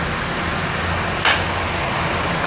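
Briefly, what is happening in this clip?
Steady hiss of traffic on a slushy, snow-covered road, slowly fading.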